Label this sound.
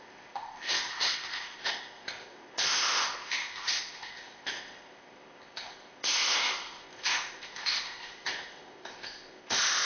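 air pistol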